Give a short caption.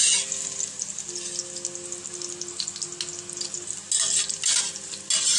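Vegetable oil sizzling steadily in an enamelled cast-iron pot.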